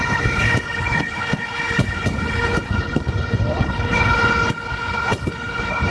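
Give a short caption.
Aerial fireworks going off in rapid succession: a string of sharp bangs and crackles over a deep, continuous rumble. A steady high tone holds underneath the whole time.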